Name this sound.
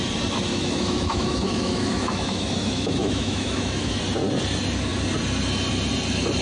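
truck engine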